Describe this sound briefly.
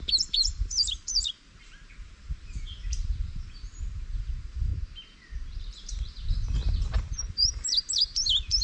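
A songbird singing in the treetops.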